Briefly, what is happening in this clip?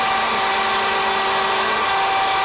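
Homemade CNC router cutting a groove pattern into a wooden board: the spindle motor runs loud and steady with a high-pitched whine.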